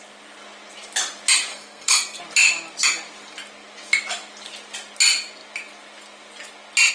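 Cutlery clinking and scraping against a plate while pasta is dished out: a dozen or so short, sharp clinks at irregular intervals, starting about a second in.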